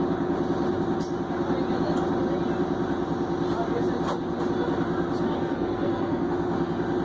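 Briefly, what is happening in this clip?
Crown Supercoach Series 2 school bus engine idling while parked, a steady hum heard from inside the cabin.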